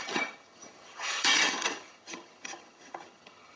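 Metal speed square clattering and scraping against an aluminum composite panel as it is moved into place, with one sharp clack about one and a half seconds in.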